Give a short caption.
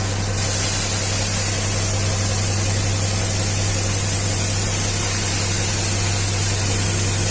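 High-pressure water jet hissing steadily as it blasts mud off a mining haul truck's tyre and underbody, over the constant low hum of an engine running.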